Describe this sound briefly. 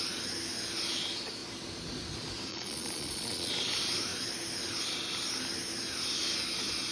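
Dryer vent cleaning equipment running steadily.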